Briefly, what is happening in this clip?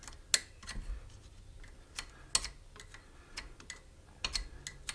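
Small spanner clicking and tapping on the metal nuts of a scooter switch's terminals as they are undone.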